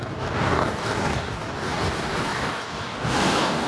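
New Shepard booster's BE-3 rocket engine firing during the landing burn: a dense, rough engine noise that swells louder and brighter a little over three seconds in.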